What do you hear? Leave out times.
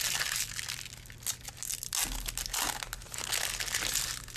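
Trading card packs and their cardboard box being opened by hand: a string of short, irregular crinkles and rips of foil wrappers and card stock.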